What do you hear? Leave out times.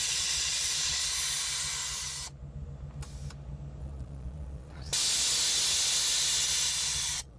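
Air bag suspension of a 1989 Chevy Suburban being dumped from maximum height.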